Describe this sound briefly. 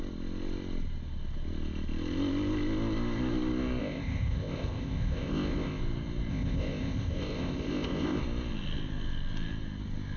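2019 Kawasaki KX250 motocross bike's four-stroke single-cylinder engine, heard from a camera on the bike, revving hard and easing off again and again as the rider accelerates, shifts and rolls off the throttle, its pitch repeatedly rising and falling.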